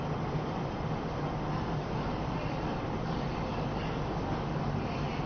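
MTR Tseung Kwan O Line metro train standing at an underground platform with its doors shut, its running equipment giving a steady low hum over the platform's background rumble.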